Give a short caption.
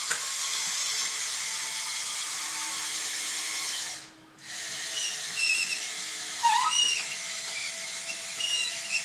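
Electric drive motors and gearboxes of an RC-converted Bruder CAT D11 bulldozer model whining steadily as it drives and pushes.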